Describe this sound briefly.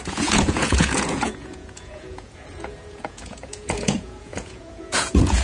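Plastic wrapping crinkling as bottles and boxed cosmetics are moved around inside a cardboard box.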